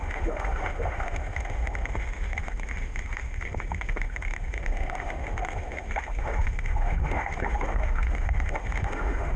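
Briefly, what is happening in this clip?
Underwater sound picked up by a submerged camera.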